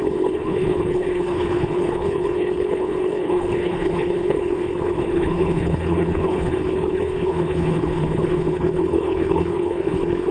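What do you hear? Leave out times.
Kymco Like motor scooter's single-cylinder four-stroke engine running at a steady cruising speed, with wind and road noise on the rear-mounted camera.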